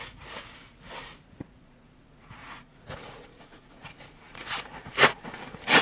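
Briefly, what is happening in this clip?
Kitchen sponges with scouring-pad layers squeezed and rubbed in the hands: a dense, continuous crinkly rubbing and scratching.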